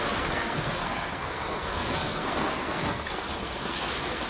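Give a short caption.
Sea waves surging and breaking against concrete breakwater blocks in a heavy swell, with wind buffeting the microphone.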